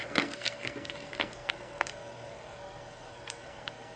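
Light clicks and taps of a swollen hard-case LiPo battery pack being pulled apart by hand, its plastic case handled and the foil-wrapped pouch cells lifted out. The clicks come thick in the first two seconds, with a couple more near the end.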